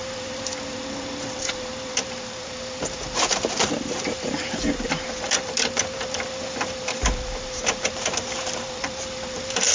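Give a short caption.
Sharp clicks of a hand tool undoing a 7 mm bolt that holds a Saturn S-Series instrument cluster.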